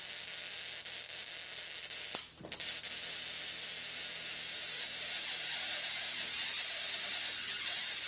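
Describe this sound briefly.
High-voltage spark arcing across an adjustable spark gap between quarter-inch aluminum rods: a steady, high-pitched buzzing hiss.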